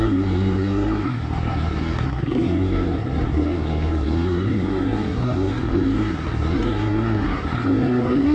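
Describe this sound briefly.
Motocross bike engine heard from on the bike while riding, revving up and down continuously as the throttle is worked, its pitch rising and falling over and over.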